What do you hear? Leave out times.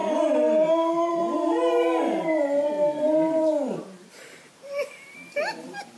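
Cocker spaniels howling, set off by an ambulance siren.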